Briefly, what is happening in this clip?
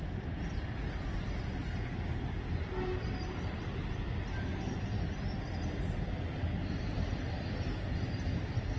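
Freight train's container wagons passing steadily over a steel truss rail bridge, a continuous low noise of wheels running on the rails.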